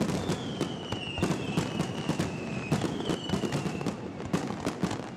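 Aerial firework shells bursting in quick succession, a dense run of bangs and crackles. Twice, a high whistle falls slowly in pitch among the bursts.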